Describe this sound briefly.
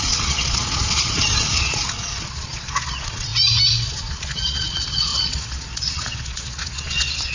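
Whole fish sizzling on a hot grill over a wood fire, a steady hiss that swells and fades, with fine crackling from the fire. Short bursts of high bird chirps come through a few times.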